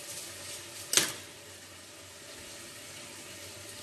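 A single sharp knock about a second in as a whole netted melon is handled on a plastic cutting board, over a steady background hiss.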